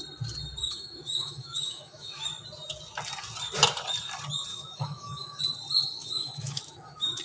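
Hands squeezing and mixing a thick, wet urad dal and ash gourd batter in a bowl: soft squelches with a run of short, high squeaks and a sharper knock about three and a half seconds in.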